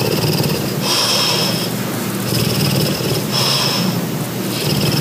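Dogue de Bordeaux asleep and dreaming, breathing noisily through its nose: about five soft, snore-like breaths in a row, each with a faint high whistle.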